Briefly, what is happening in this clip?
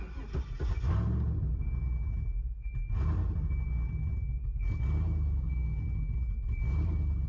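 A 5.3-litre GM LS V8 starting up: a few light clicks.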